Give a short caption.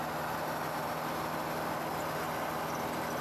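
Robin DR400-160's four-cylinder Lycoming engine running steadily, heard from inside the cockpit while taxiing.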